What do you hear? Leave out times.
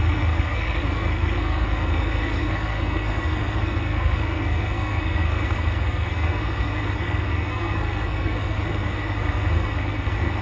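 Cessna 172's piston engine and propeller in cruise flight, a steady unbroken drone heard from inside the cockpit.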